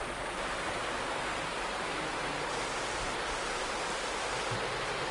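Shallow river rushing over a stony bed: a steady wash of water noise.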